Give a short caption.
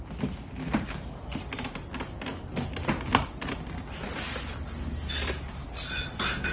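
Plastic rear-door speaker insert trim panel being pressed and slid onto the door card of a BMW E36, its repaired clips being pushed home: a string of plastic knocks and clicks with rubbing squeaks.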